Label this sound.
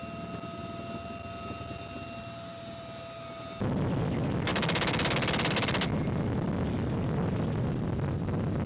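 machine gun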